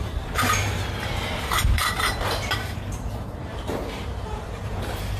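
A few scattered clinks and knocks, the heaviest with a dull thud about two seconds in, over a faint steady low hum.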